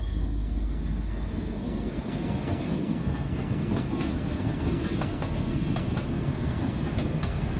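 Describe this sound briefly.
Ferrovie Appulo Lucane diesel train passing through a station.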